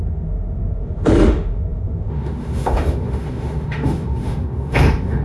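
Books being handled and set down on a desk: one sharp knock about a second in, then lighter knocks and shuffling, and another knock near the end.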